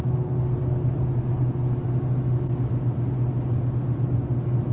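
Car driving at speed, heard from inside the cabin: a steady drone of engine and tyre noise with a constant low hum.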